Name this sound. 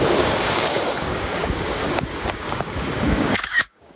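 ocean surf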